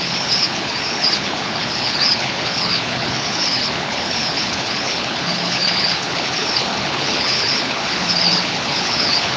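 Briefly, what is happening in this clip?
Steady rain falling, a continuous even hiss, with a bird chirping over and over in quick, high notes.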